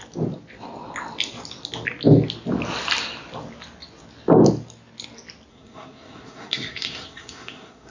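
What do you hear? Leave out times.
Hands massaging wet blended fruit pulp over bare skin: irregular squelching and rubbing strokes.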